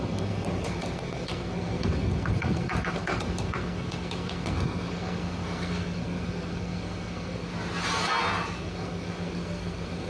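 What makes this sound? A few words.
engine parts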